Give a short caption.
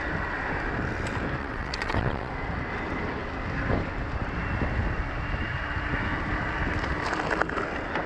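Wind buffeting a handlebar-mounted action camera's microphone on a moving electric mountain bike, with the rumble of tyres rolling on the path. Faint steady whining tones come and go over the noise.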